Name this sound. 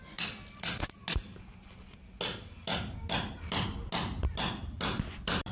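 hammer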